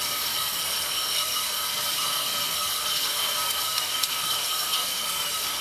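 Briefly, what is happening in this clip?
Road bike tyres spinning on metal three-roller trainers while the rider pedals: a steady whine with several high tones over a hiss.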